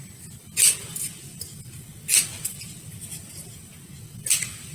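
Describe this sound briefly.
Scissors snipping paper.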